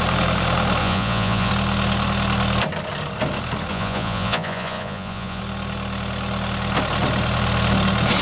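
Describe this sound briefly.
Four-cylinder diesel engine of a 1980 Case 580C backhoe running steadily at idle.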